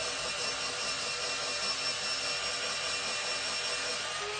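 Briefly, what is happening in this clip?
Morphy Richards electric grater-slicer running steadily while it shreds carrots.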